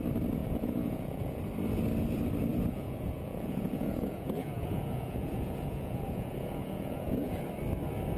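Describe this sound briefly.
Dirt bike engine running under way on a trail ride, its pitch rising and falling as the throttle is opened and closed.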